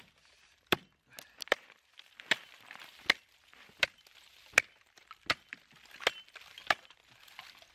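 Hatchet chopping into thick ice: a steady series of about eleven sharp strikes, one every three-quarters of a second or so.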